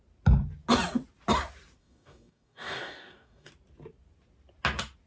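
A person coughing several times, with a breathy exhale a little after the middle and one more short cough near the end.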